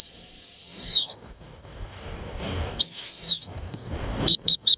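Dog-training whistle: one long blast of about a second, a shorter blast about three seconds in, then a rapid string of short toots near the end, calling a ranging bird dog back in.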